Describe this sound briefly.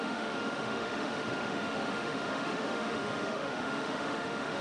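Standing locomotive running: a steady rushing hum with a constant high whine.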